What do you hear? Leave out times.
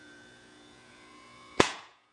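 Homemade pneumatic Nerf Rival launcher charged to 140 psi.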